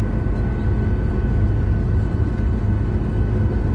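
Steady low rumble of a Boeing 737 airliner taxiing on the ground, heard inside the cabin, with a faint steady engine whine over it.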